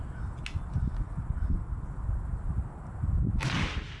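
A single .22 LR shot from a Chiappa Little Badger single-shot folding rifle near the end: a sharp crack with a ringing tail under the range's roof, over a low rumble. A faint sharp tick about half a second in.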